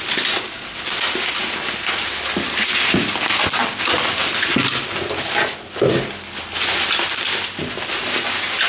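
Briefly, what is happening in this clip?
Unboxing a cardboard shipping box: a utility knife cuts through packing tape and the cardboard flaps are pulled open, with scattered scrapes, clicks and knocks.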